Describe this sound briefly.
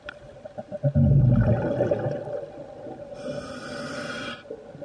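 Scuba regulator breathing underwater: a short hiss on each inhale and a low burble of exhaled bubbles, a few slow breaths in turn, over a faint steady hum.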